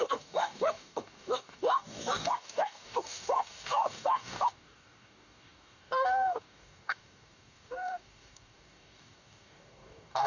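Domestic geese honking: a rapid run of loud, repeated calls for about five seconds, then a few short scattered calls after a pause.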